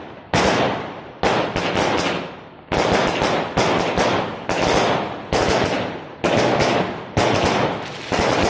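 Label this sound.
fireworks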